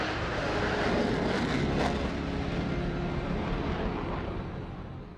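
Airplanes flying over the airfield, a steady engine noise with a low drone in it, fading and cutting off suddenly near the end.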